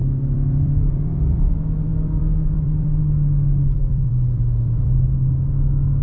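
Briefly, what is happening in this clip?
Mazda CX-30 20S's 2.0-litre four-cylinder petrol engine accelerating under way.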